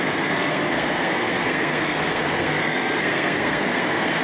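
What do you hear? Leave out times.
High-speed test wind from a wind-load rig, a loud steady rush of air with a strong hiss-like band, blasting the fence panel and the microphone.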